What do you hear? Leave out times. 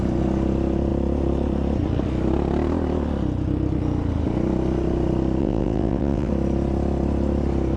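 Yamaha Raptor 700R sport quad's single-cylinder engine running under way on a dirt trail, its pitch rising and falling with the throttle.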